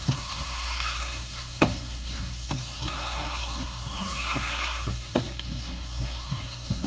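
Chopped onions and spices sizzling in butter in a nonstick frying pan, stirred with a silicone spoon that knocks against the pan a few times, the sharpest knock about one and a half seconds in. A baby cries over it in several short wavering wails.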